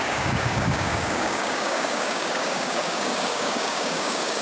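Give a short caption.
Shallow rocky stream flowing over stones and small riffles: a steady sound of running, splashing water.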